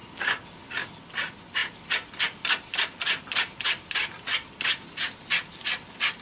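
Barrel of an Ares Striker airsoft sniper rifle being screwed by hand into its receiver, making a short rasping rub with each twist, about three a second.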